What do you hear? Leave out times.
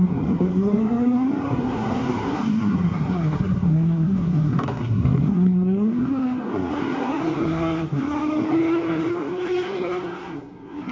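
Modified off-road 4x4's engine revving hard over rough dirt and rocks. Its pitch climbs and drops several times as the driver gets on and off the throttle, and it grows louder as the vehicle comes closer.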